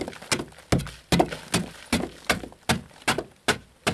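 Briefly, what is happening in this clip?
A long-handled digging tool chopping into a hard-packed earth wall to cut out a niche.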